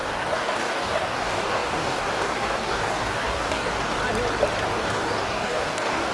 Linquan Lane, Taipei - the streams